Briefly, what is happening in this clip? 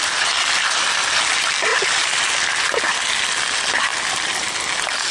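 Meat and sliced onions sizzling as they fry in a mess-tin pan over an open fire, with light clicks of a utensil moving them about.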